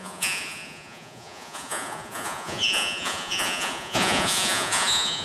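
Table tennis rally in a doubles match: the ball clicks off rackets and the table in a quick, uneven series of sharp pings. About four seconds in, a louder noisy burst comes in and lasts about a second and a half.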